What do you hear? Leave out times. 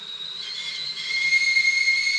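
Stovetop whistling kettle coming to the boil.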